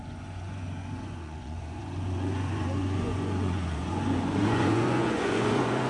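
Ford Endeavour's diesel engine pulling the SUV up a rutted dirt slope, its revs rising and falling, growing louder as it climbs past close by. Tyres scrabble over loose dirt.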